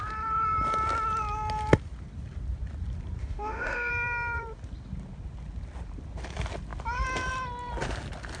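A domestic cat meowing three times: one long meow, then two shorter ones spaced a few seconds apart.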